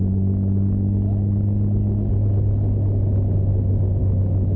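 Fiat 124 Spider 2000's twin-cam four-cylinder engine, breathing through a Weber 34 ADF carburetor and a Stebro exhaust, running steadily under way with road noise; the engine note changes about two seconds in.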